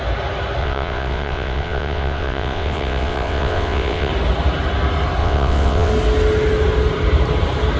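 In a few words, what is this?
jet engine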